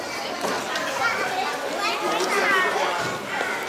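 A group of young children chattering and calling out at once, many high voices overlapping, with an adult voice or two among them.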